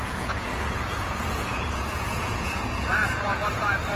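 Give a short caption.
Double-stack intermodal freight train rolling past: steady noise of steel wheels on rail over a constant low rumble, with faint short higher sounds coming and going over it.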